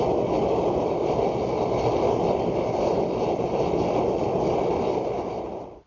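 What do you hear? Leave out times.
Homemade waste-oil burner burning used motor oil with forced air.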